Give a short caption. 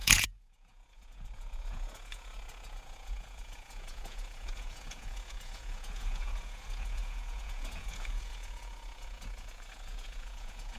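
Enduro dirt bike engine running under way over rough trail, mixed with heavy wind rumble on the microphone.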